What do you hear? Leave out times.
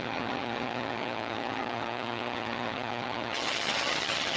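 Diesel engine of a Freightliner Cascadia semi tractor idling with a steady low hum.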